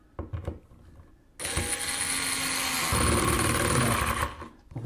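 Black and Decker 9019 electric screwdriver, freshly fitted with an 18650 lithium-ion battery, running under load as it drives a screw into scrap wood, its clutch set to the lowest setting. The motor and gearbox whine steadily for about three seconds, starting about one and a half seconds in, after a few light knocks.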